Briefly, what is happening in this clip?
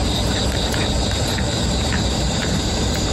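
Two cats eating dry kibble from a bowl: scattered small crunches and clicks of chewing over a steady outdoor background hum.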